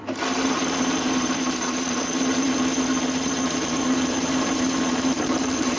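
Machine-driven twist drill boring through steel plate: a steady motor and cutting sound, dipping briefly at the very start and then running on evenly.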